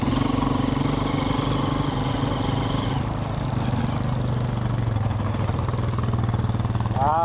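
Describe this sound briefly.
Honda CRF230F dirt bike's single-cylinder four-stroke engine running under the rider as it is ridden along a trail, the throttle rising and falling.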